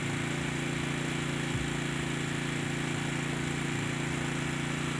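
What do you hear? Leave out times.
Open-frame portable generator engine running steadily at constant speed, a continuous even drone.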